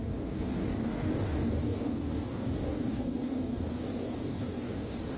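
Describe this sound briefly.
State Railway of Thailand passenger train rolling along a station platform.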